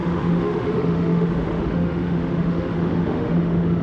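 New York City subway train pulling out of an underground station and running off along the track, with steady rumbling noise and a low steady hum.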